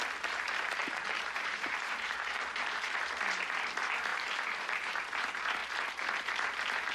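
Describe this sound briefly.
Audience applauding steadily: many people clapping their hands at once.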